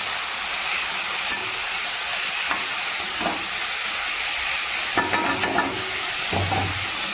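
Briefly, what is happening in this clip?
Chicken pieces sizzling in hot oil in a kadhai, a steady hiss, with the metal spatula now and then scraping and knocking against the pan as the meat is stirred.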